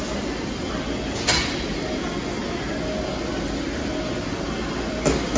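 Boxing machine running steadily as it packs candy bars into cartons, with a sharp mechanical clack about a second in and two more close together near the end.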